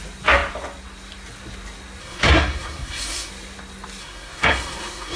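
Three knocks as a cat bats and tugs at a spring-mounted toy on a padded base on a tile floor. The loudest knock comes about two and a half seconds in, with lighter ones about half a second in and near the end.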